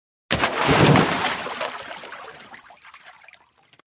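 A splash of water that starts suddenly half a second in, is loudest about a second in, then trickles and fades away over the next couple of seconds.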